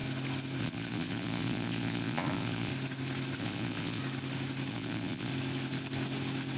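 Noodles in broth bubbling and sizzling in a wok over a gas flame while being stirred with a metal spatula, over a steady low hum. One short knock of the spatula on the wok comes about two and a half seconds in.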